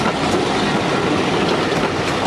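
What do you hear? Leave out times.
Heritage diesel-hauled passenger train running past at close range, its coaches' wheels rumbling and clattering on the track.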